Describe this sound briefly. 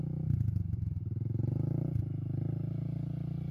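Small quad (ATV) engine running, its pitch rising and falling again and again as it is throttled up and eased off while riding.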